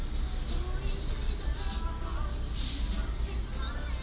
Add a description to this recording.
Walking through the different neighborhoods and shops area, Traffic Sound